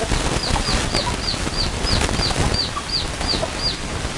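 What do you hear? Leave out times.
Free-range chickens foraging with low clucking.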